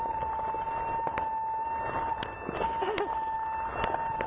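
A vehicle's alarm holds one steady high tone, set off by a nearby gunshot. Over it come several sharp pops of fireworks going off, a few in quick succession near the end.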